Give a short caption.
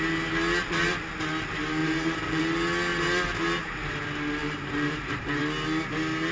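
Arctic Cat M7 mountain snowmobile's two-stroke engine running under throttle, its pitch wavering up and down as the rider works the throttle over the snow.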